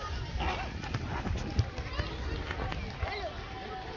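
Many children's voices chattering and calling out at once, none clearly intelligible, with a low bump about two seconds in.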